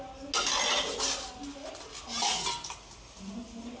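Steel dishes being washed by hand: about a second of scrubbing and rattling about half a second in, then one sharp metallic clank of a steel utensil about two and a half seconds in, the loudest sound.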